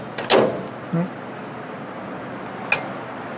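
A few sharp metallic clunks and clicks from the Mosler security file cabinet's combination dial and lock being worked: two clunks close together near the start, the second the loudest, then a single short click about two and a half seconds in and another at the end.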